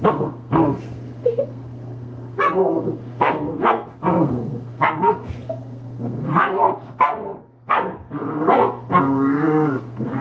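German shepherd puppy barking at a cat: quick, sharp yaps in clusters with short pauses, the excited barking of a puppy inviting play.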